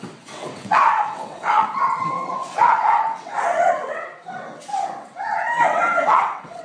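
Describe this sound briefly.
German shepherd puppies barking and yipping in play-guarding, with whines and scuffling. It starts with a falling whine and quieter scuffling.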